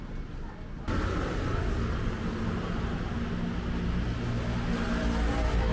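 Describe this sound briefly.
Road traffic on a city street.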